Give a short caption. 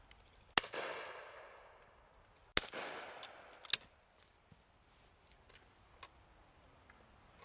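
Shotguns firing repeatedly at driven pheasants: more than a dozen shots, some close and loud, others fainter and farther off, each trailing off in an echo.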